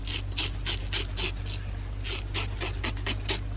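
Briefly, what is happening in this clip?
Kitchen knife sawing through a kahawai behind the head on a plastic cutting board, in quick rasping back-and-forth strokes that come in bursts with short pauses between.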